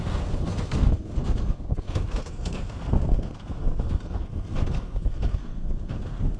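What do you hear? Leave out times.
Tractor engine running steadily as it pulls a Claas small square baler, with the baler's mechanism clattering and knocking as it picks up straw and presses it into bales.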